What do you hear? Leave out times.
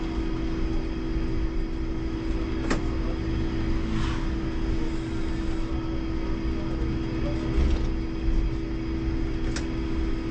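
IMC Hess Lightram 19 DC trolleybus heard from the driver's cab while driving: a steady electric hum over continuous road and tyre rumble, with a few light clicks and rattles.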